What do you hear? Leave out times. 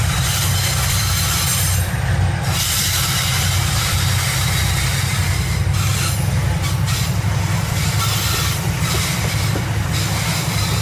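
Aurizon grain train's hopper wagons rolling past, steel wheels on rail giving a deep steady rumble. Thin high squeals from the wheels come and go over it.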